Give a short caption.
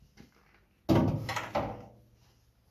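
Clunks, knocks and scraping of old steel body panels of a 1927 Ford Model T runabout being handled and leaned against the body tub.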